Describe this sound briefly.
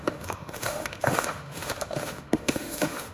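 Crisp Kurkure and Lays chips crunching and crackling, with many sharp, irregular crunches in quick succession.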